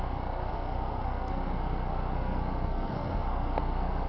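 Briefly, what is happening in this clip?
A steady low rumble of an engine idling.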